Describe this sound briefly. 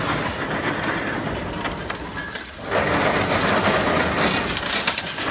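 Erie steam shovel working, its steam engine chuffing with the clatter of its gears and hoist cables as the loaded bucket is worked.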